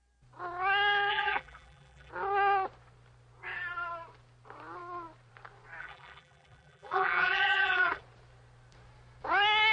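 Domestic cat meowing repeatedly: about eight meows, the loudest drawn out to about a second, with shorter, quieter ones between them and a brief one near the end.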